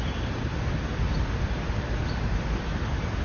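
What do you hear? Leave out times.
Steady low outdoor rumble from street traffic and wind.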